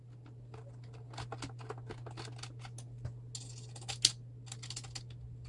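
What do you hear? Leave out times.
Scattered small clicks and taps of a screw and a hex key being worked by hand to fasten the mainboard compartment to the laser engraver's frame.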